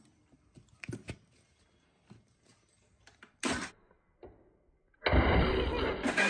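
Stainless-steel mixer-grinder jar and lid being handled, with a few light knocks and clicks, then about five seconds in the mixer grinder switches on and runs loudly, grinding cooked spinach.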